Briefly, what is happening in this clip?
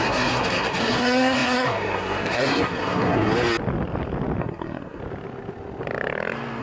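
Dirt bike engine running.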